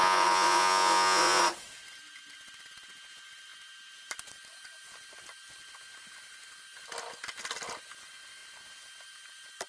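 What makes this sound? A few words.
hand tap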